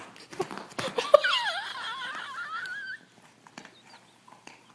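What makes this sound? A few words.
dog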